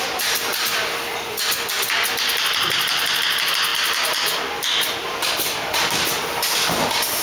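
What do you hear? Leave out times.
Canvas stretching machines at work.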